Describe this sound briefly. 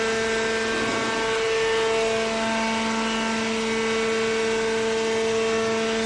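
Hydraulic baler running: its electric motor and hydraulic pump give a steady hum with a pump whine, and some higher overtones come and go.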